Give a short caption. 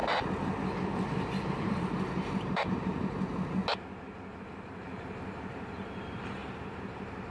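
EMD GP38-2 diesel-electric locomotive with its 16-cylinder engine running close by, with a couple of sharp knocks.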